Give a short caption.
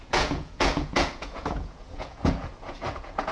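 Hard plastic clicks and knocks in irregular clusters as a Nerf Mega Centurion blaster is handled and worked on by hand.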